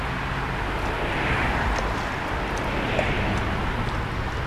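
Steady drone of highway traffic, swelling slightly now and then, with a few faint clicks.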